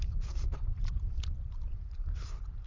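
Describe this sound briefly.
A man biting into and chewing cooked fish, with many short wet mouth clicks and smacks, over a steady low rumble that is the loudest part.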